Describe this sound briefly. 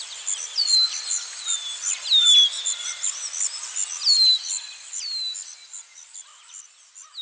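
Outdoor nature ambience.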